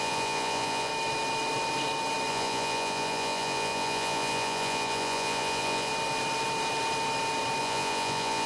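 Light aircraft's engine and propeller running loud and steady, with a constant high whine through the drone, as the plane rolls along the runway.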